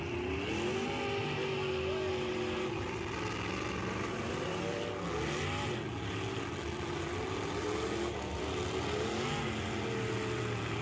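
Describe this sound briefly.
Engines of several demolition derby trucks running hard together, their pitch rising and falling again and again as the drivers rev them while pushing in the mud.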